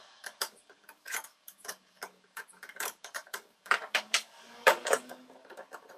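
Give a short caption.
Small hard objects clinking, tapping and knocking as they are handled.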